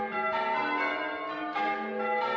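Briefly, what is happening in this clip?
A ring of six English church bells, tenor 8-3-22 cwt tuned to G, in change ringing, heard from outside the tower: strike follows strike in an even, steady rhythm.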